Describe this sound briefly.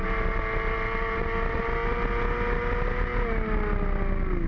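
A racing motorcycle's engine at high revs, heard onboard. It climbs with brief dips at each gear change.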